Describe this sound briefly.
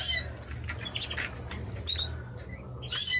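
Domestic canaries giving short, scattered chirps and calls, with a few sharp clicks and a low steady hum underneath.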